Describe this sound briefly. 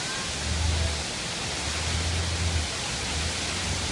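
The steady, loud roar of Iguazu Falls' cascades heard from a boat close below them, a dense even rush of falling water and spray.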